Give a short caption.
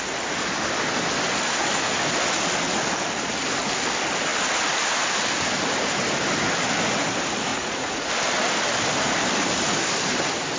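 Sea surf washing in below the rocks.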